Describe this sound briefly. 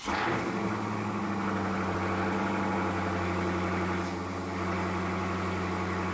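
Dodge Charger Scat Pack's 392 Hemi V8, muffler-deleted with Dynomax Mini Race Bullet resonators, cold-starting.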